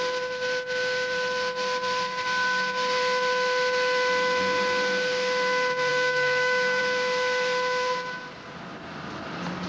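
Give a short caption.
Mark VII Aquajet GT-98 rollover car wash machinery running: first a steady rushing noise.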